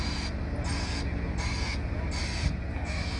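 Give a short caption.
Heavy diesel machinery running steadily.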